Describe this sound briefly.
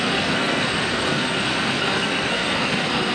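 Steady drone of a light propeller aircraft's engine and propeller with airflow noise, heard inside the cabin in flight.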